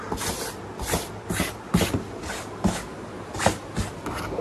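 Bristle brush swept in quick, irregular strokes, about two a second, brushing up shed golden retriever hair.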